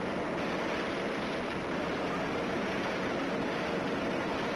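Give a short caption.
Road-paving machinery laying tarmac, its engines running steadily in a dense, even noise without breaks.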